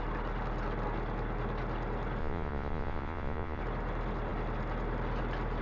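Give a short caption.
David Brown tractor engine running, heard from inside the cab, with a few sharp clanks.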